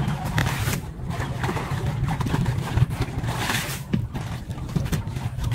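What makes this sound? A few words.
water splashing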